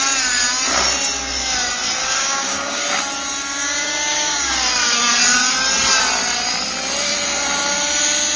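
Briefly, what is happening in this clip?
Align T-Rex 600N nitro RC helicopter in flight. Its glow engine runs continuously, and its pitch rises and falls repeatedly as the helicopter manoeuvres.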